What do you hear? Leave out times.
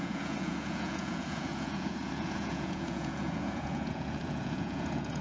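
Kubota SVL90-2 skid steer's 3.8-litre four-cylinder turbo diesel engine running at a steady level.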